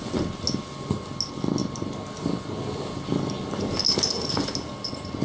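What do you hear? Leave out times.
Domestic cat purring quietly in uneven low pulses, with a few faint high clicks over it.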